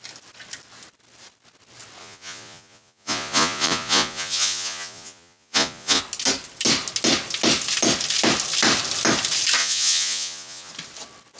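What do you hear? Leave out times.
A hammer striking to fasten expanded metal lath to a concrete basement wall.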